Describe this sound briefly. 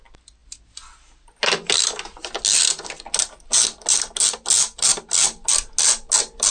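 Ratcheting screwdriver clicking in a quick steady run as it turns the screw on a washing machine's heating-element terminal, which is melted and oxidised.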